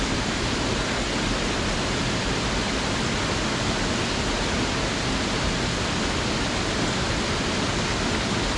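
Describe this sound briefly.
Small mountain creek running steadily: a constant, even rush of water.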